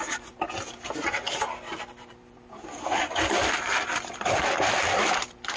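Handling a cardboard box and sliding a black fabric waterproof bag out of it: rustling and scraping of card and fabric, a few light rustles first, then a denser stretch in the second half.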